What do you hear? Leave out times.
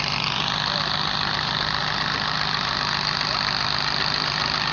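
Antique tractor engine idling steadily with a low hum.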